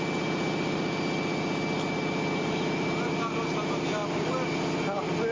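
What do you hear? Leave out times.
Jet airliner engine noise: a steady low drone with a high steady whine.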